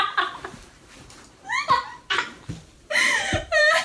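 A woman and a young girl laughing hard in fits of giggles, in short bursts with a brief lull about half a second in and the heaviest laughing near the end.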